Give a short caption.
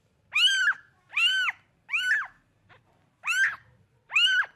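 A cat meowing over and over.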